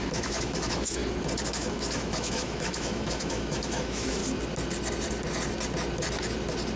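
Pen writing on paper: a run of short scratchy strokes, with one sharper tick about half a second in.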